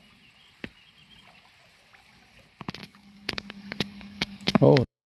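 A hooked small fish splashing and thrashing at the water's surface as it is reeled in. It comes as a quick run of sharp splashes and clicks over a low steady hum in the second half. A brief loud voice-like sound follows, and then the sound cuts off abruptly.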